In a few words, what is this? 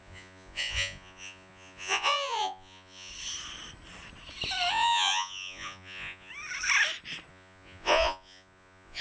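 baby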